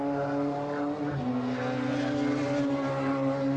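Race car engine running hard at a steady note. Its pitch drops in one step about one and a half seconds in, then holds steady again.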